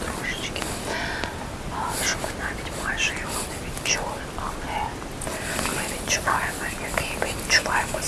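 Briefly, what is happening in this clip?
Soft whispering by a woman, with scattered faint clicks and rustles from small handling noises.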